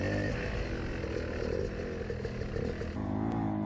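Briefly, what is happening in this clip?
Enduro dirt bike engines revving up and down again and again, the pitch rising and falling with each blip of the throttle, as the bikes work a steep rocky trail section.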